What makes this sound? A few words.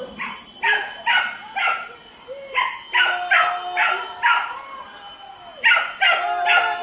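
dog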